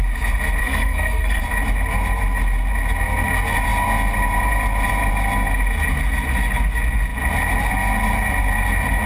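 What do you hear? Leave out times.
Side-by-side UTV's engine running steadily at speed on a dirt trail, heard from a camera mounted on the vehicle's hood. A heavy low rumble from wind and the rough ride runs under a steady whine.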